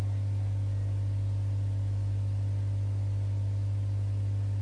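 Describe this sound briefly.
Hot air rework station blowing on a motherboard chip at very low airflow, giving a steady low electrical hum.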